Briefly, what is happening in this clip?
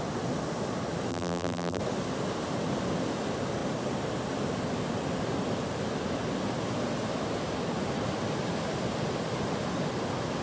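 Water rushing through the open gates of a river barrage.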